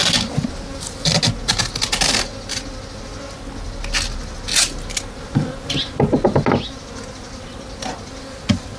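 Japanese honeybees buzzing around a wooden hive box, with scattered knocks, taps and scrapes as the box is handled. The loudest run of clicks comes about six seconds in.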